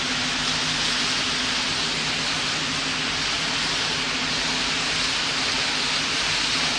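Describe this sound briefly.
Steady rushing of water and spray from a high-speed catamaran ferry's wake as it runs at speed, over a low, steady engine hum.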